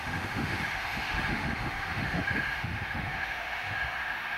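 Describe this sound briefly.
SNCF Corail passenger coaches of an Intercités night train rolling past at speed: a steady rush of wheels on rail with a high steady ringing tone.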